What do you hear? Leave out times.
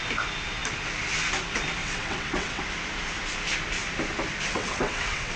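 Scattered small clicks and knocks of speaker cable connectors and leads being handled and plugged in, over a steady background hiss.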